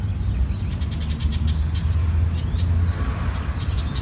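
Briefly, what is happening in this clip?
House wren calling: repeated runs of rapid chattering notes, high-pitched, heard several times, over a steady low background rumble. This is the adult female calling from a perch away from the nest box to coax her chicks out to fledge.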